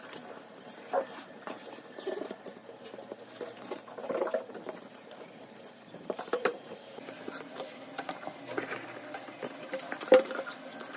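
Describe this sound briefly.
Handling noises from crafting with cardboard, fabric and a hot glue gun: scattered soft taps, clicks and rustles.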